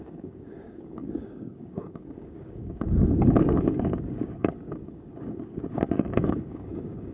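Skis scraping and hissing through chopped-up, tracked snow, with wind on the helmet-camera microphone. The rush of snow gets much louder about three seconds in during a turn, and a few sharp clicks follow.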